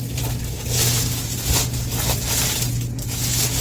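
Paper and plastic packaging of a green screen kit rustling and crinkling as it is handled, over a steady low hum.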